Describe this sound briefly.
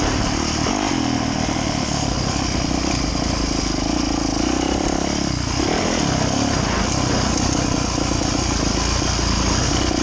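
Yamaha YZ450F dirt bike's single-cylinder four-stroke engine running under way, revving up and down.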